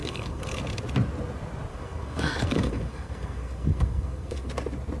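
Self-adjusting wire stripper snapping shut on speaker cable: one sharp click about a second in, then handling rustle and a few smaller clicks as the insulation is pulled off.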